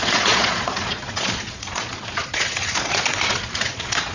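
Foil-lined plastic snack packet crackling and rustling as hands dig through it and shake out the ring snacks, a rapid, uneven run of small sharp crackles.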